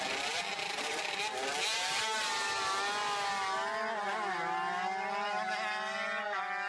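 Two drag-racing motorcycles launch off the start line and accelerate flat out down the strip, engines revving hard. Their pitch climbs and then drops in steps several times as they shift up through the gears and pull away.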